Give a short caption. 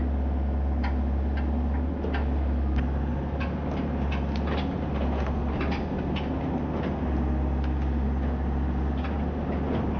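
Excavator's diesel engine running steadily under working load, heard from the operator's seat.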